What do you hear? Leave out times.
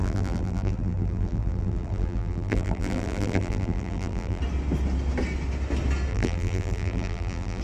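Passenger train rolling past at a station: a steady low engine hum with irregular clicks and clanks of wheels over rail joints.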